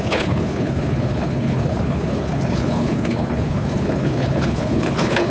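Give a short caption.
SANY compact excavator's diesel engine running under hydraulic load as it digs and swings, its note strengthening and easing with the work. A few sharp knocks come through from the bucket working in the rubble.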